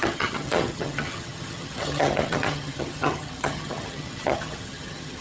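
Cables and their plugs being handled on a wooden TV console, giving irregular light clicks and knocks, about a dozen, over a faint steady low hum.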